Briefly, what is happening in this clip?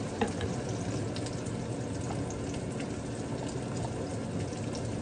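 Food sizzling steadily in a frying pan.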